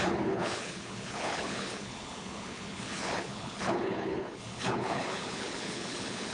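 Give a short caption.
Philips Marathon Ultimate FC9924 bagless vacuum cleaner switched on for a test run after reassembly with a new filter.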